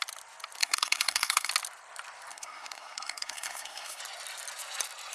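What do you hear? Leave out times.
Hand ratchet wrench clicking as it turns a flywheel-to-torque-converter bolt.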